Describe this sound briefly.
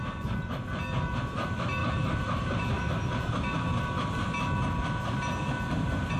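Milwaukee Road 261, a 4-8-4 Northern steam locomotive, approaching with its train: a loud, steady rumble of exhaust and wheels.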